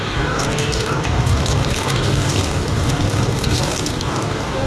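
Wet squelching and splashing of hands kneading raw meat in a pot of red marinade, with liquid dripping and trickling off the fingers back into the pot in many small splashes.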